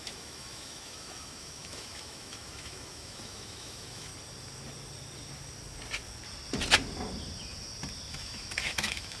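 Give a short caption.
Steady high-pitched insect chorus of crickets.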